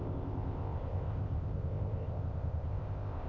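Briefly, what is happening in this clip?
Car engine and road noise: a steady low hum while held in traffic.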